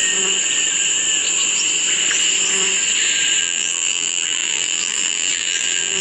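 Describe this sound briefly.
Steady, shrill chorus of insects in two continuous high tones, cutting in suddenly.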